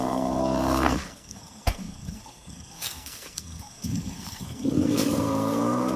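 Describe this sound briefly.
An African buffalo bull bellowing as lions hold it down: two long, drawn-out cries of distress.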